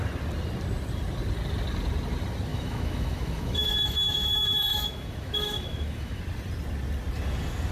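Steady low background rumble of passing traffic. About three and a half seconds in, a vehicle horn sounds for about a second, followed by a short second toot.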